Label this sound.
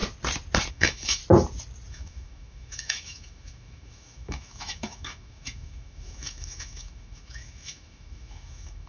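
playing cards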